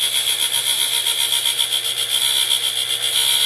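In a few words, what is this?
tool grinder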